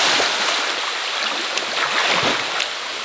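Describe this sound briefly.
Stream water rushing steadily.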